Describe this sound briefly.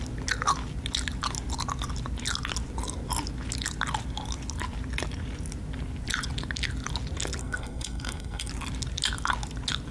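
Close-miked chewing of sour gummy worms.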